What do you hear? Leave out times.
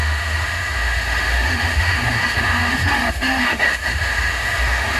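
Car FM radio on 100.0 MHz receiving Spanish news station RNE 5 from Zaragoza by sporadic-E skip, over a long-distance path. Faint talk from the station comes and goes through steady static hiss, with a few brief dropouts as the signal fades, over a low rumble.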